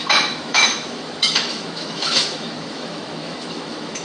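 A metal fork rapped three times against the rim of a bowl, sharp ringing clinks about half a second apart, as excess egg is shaken off a shrimp. They are followed by a couple of lighter clinks, a brief scrape and a few faint ticks.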